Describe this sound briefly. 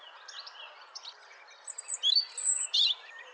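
Small songbirds singing, several quick high chirps and trills coming in three bouts, over a faint steady hiss of outdoor background.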